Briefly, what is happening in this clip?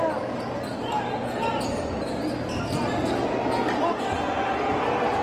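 A basketball being dribbled on a hardwood court in a large, echoing gym, under the steady chatter of a big crowd.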